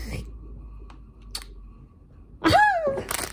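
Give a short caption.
Foil blind-box bag crinkling and rustling in the hands as it is torn open and a small vinyl figure is pulled out, with a few light clicks.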